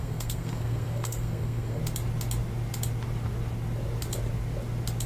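Computer keyboard typing: scattered, irregular light key clicks, fairly quiet, over a steady low hum.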